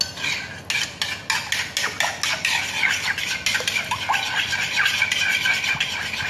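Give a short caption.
A metal utensil whisking eggs, milk and oil in a glass bowl.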